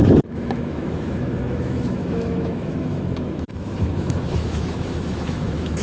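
Car driving, heard as steady engine and road noise. It opens with about a second of loud, rough noise that cuts off abruptly.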